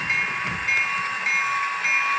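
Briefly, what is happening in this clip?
O gauge model freight train running on layout track.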